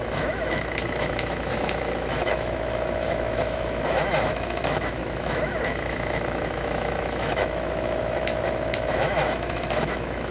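Small 2000 mW diode laser engraver at work, its stepper motors whining in steady tones that stop, restart and change pitch as the laser head moves across the engraving. Under them runs a steady low hum, with a few sharp ticks.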